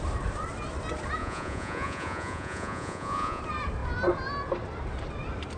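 Children playing out of sight, their high voices calling and shouting on and off.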